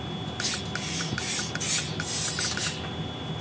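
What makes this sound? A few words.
steam iron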